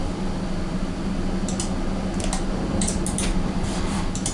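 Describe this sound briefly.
Scattered, irregular clicks of a computer mouse and keyboard as CAD software is operated, about a dozen in all, over a low steady hum.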